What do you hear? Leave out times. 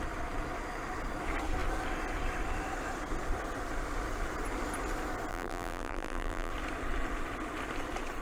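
Riding noise of an electric bike on a paved path: wind rumbling on the microphone and tyre hiss, with a faint steady whine underneath.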